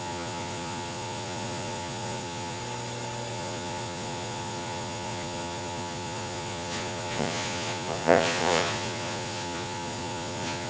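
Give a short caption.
Steady electrical mains hum holding several fixed tones.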